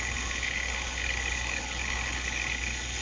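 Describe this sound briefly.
Quantum ProDrive 80S 3.5-inch SCSI hard drive running at 3600 RPM: a steady whine of several tones over a low hum.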